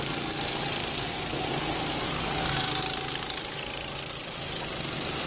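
Several go-kart engines running steadily as karts drive around the track, a constant small-engine drone.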